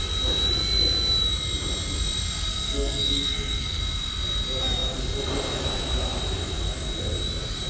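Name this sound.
RC helicopter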